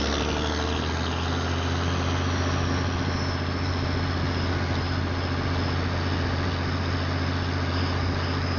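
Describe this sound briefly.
Oliver farm tractor's engine running at road speed under a steady throttle.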